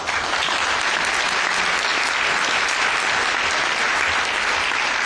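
Audience applauding: a dense, steady clapping of many hands.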